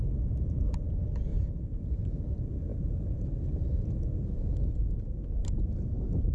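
Wind buffeting a camera microphone: a steady low rumble, with a couple of faint clicks.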